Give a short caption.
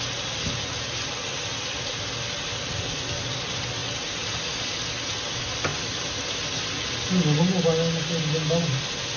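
Julienned carrots and onion sizzling in an aluminium wok, stirred with a metal spatula that scrapes and clicks against the pan now and then.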